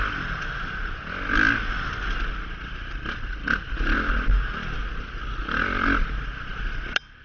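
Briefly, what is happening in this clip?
A 2015 KTM 350 XCF-W Six Days' single-cylinder four-stroke engine revving up and down under hard throttle on a race trail, with repeated knocks and clatter from the bike over rough ground. Late on.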